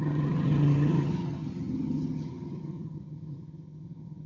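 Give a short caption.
A motor vehicle passing by.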